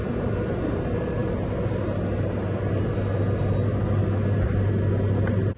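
Steady fan and machinery drone of a shop kitchen with a low hum, cutting off suddenly near the end.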